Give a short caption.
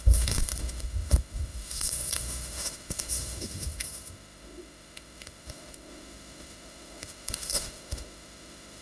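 Handling noise on the microphone.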